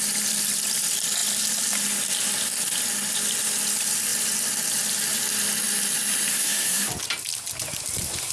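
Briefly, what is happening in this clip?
Water from a garden hose splashing and running over a package air conditioner's finned coil as cleaner is rinsed off.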